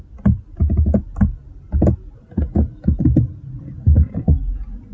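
Typing on a computer keyboard: a run of irregular keystroke clicks, some in quick bursts, with short pauses between them.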